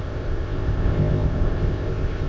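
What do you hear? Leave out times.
Hero XPulse 200 motorcycle riding at road speed, with steady wind rush and road and engine noise.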